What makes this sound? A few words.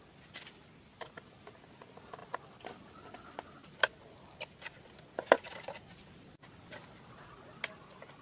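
plastic handling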